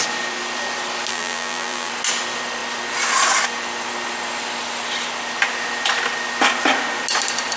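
Plastic tubing and fittings being handled: a few sharp clicks and a short rubbing noise about three seconds in, over a steady background hum.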